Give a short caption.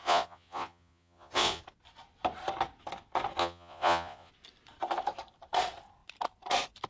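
Electrical control modules such as relays being snapped onto DIN mounting rails in a CNC control cabinet. It is a run of sharp, irregularly spaced plastic clicks and snaps, some with a brief ring, with short pauses between groups.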